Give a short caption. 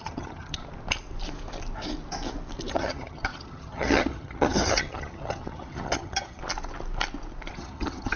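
Close-up biting and chewing of fried eggplant boxes stuffed with chive and egg: many irregular short clicks and mouth sounds.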